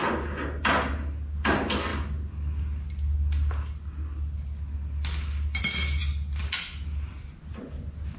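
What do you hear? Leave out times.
Irregular metallic clinks and knocks of hand tools on steel suspension bolts and chassis tubing as the bolts are worked loose, some strikes ringing briefly, over a steady low hum.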